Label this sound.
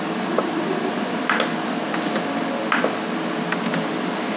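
computer mouse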